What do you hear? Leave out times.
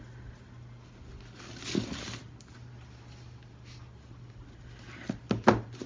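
Scattered clicks, taps and light crinkling from a thin lead hobby came strip being pressed and worked by hand around the edge of a stained glass piece, with the glass and tools knocking now and then on the work board. A faint steady low hum runs underneath.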